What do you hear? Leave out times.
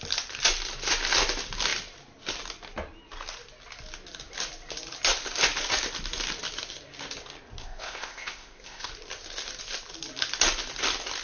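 Foil wrappers of 2020 Bowman Draft Jumbo baseball card packs being torn open and crinkled by hand, in repeated bursts of rustling.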